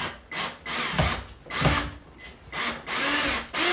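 Worx 20V cordless drill-driver driving a screw into a wall plug in a series of short trigger bursts, the motor spinning up and down each time. The bursts get longer toward the end.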